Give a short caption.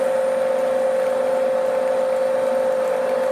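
Bridgeport milling machine running with a face mill taking a light skim cut across a mild steel plate.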